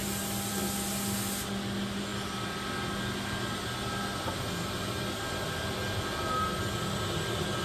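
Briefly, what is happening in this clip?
Cehisa EM-Pro 460 edgebanding machine running steadily with its dust extraction blower, hum and whine holding level as a panel feeds through.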